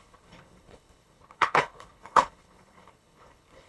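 Cardboard door of a chocolate advent calendar being pushed open, with about three sharp crunches in the middle as the card gives way and the chocolate is pressed out.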